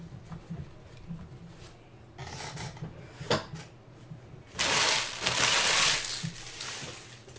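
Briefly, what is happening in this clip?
Foil trading-card pack wrappers being torn open and crinkled by hand.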